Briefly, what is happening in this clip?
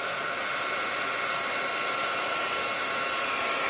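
Hot-air heat gun blowing steadily on heat-shrink tubing over a soldered wire splice: an even hiss with a faint whine, swelling briefly when the nozzle is moved.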